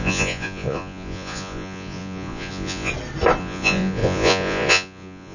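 Tableware at a meal: plates, bowls and cutlery clinking and knocking in scattered sharp strikes, the loudest three about three, four and four and a half seconds in, then quieter.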